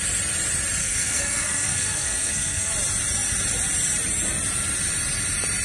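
Steady outdoor background noise: a low rumble and a constant hiss, with faint distant voices.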